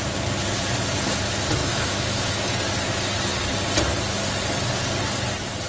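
Steady sizzling of a chopped eggplant and ground beef mixture frying in a pan, over a steady low hum, with a couple of light knocks of a wooden spatula stirring it.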